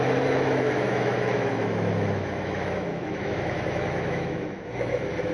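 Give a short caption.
ZIL-131 6x6 army truck's engine running under load as the truck drives through deep mud, getting louder as it comes close.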